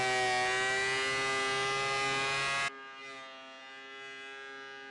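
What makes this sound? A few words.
thickness planer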